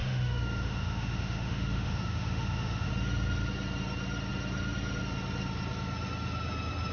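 A 2012 Honda GoldWing GL1800's flat-six engine firing up from cold on its first start after an ECU reset. It catches with a brief rise in revs, then settles into a steady fast idle, with a whine in its note that drifts slowly lower.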